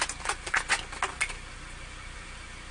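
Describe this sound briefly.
Tarot cards being shuffled by hand.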